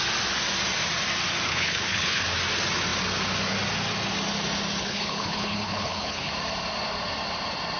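A Citilink twin-engine jet airliner on its take-off roll down a wet runway: a continuous jet engine roar with a low steady engine tone, mixed with the hiss of water spray. The roar is loudest about three to four seconds in, and the hiss grows duller after that.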